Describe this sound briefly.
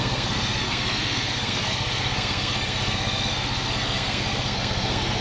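A 36-inch band sawmill running steadily as a board of wadang timber is fed through the blade and resawn into planks, a constant loud machine sound with no pauses.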